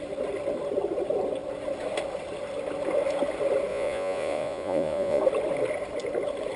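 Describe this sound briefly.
Underwater sound of a swimming pool heard through a submerged camera: a steady, muffled hum and rush of churned water, with bubbling and many small clicks and knocks from swimmers kicking with fins.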